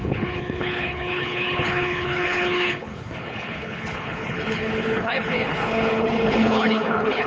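A vehicle horn blown in one long steady blast of about three seconds that cuts off suddenly. After it comes a lower, steady tone over the last few seconds, with voices in the background.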